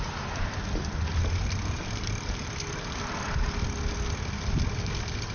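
Steady low rumble of a fat-tire bicycle riding along a concrete sidewalk, tyre noise mixed with wind on the handlebar camera's microphone, with two low thumps about three and a half and five seconds in.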